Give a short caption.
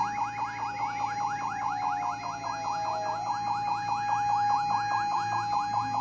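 Several emergency-vehicle sirens sounding at once.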